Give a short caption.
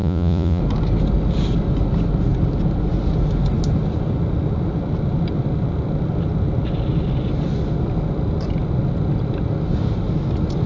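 Steady low hum of a car idling, heard from inside the cabin.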